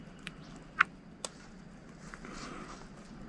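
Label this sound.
fish splashing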